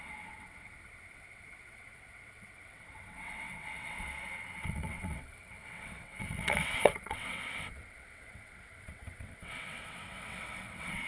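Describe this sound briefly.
Waterproof camera housing being handled and lowered into a garden pond.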